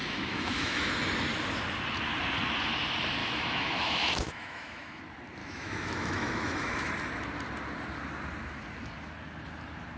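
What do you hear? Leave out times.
Road traffic.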